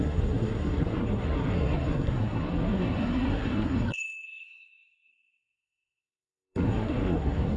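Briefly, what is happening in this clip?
Mitsubishi Pajero driving over soft sand dunes, with the engine revving up and down under dense rumble and wind buffeting the microphone.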